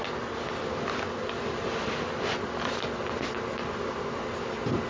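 Light taps and clicks of small game cubes and kitten paws on a cardboard game board, with a couple of duller thumps near the end, over a steady low hum.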